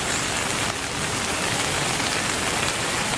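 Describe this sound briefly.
A steady, even rain-like hiss, with a few faint, short high chirps.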